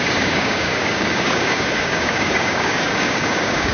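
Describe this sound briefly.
Gega mountain river rushing over boulders in white-water rapids, a steady, even rush of water.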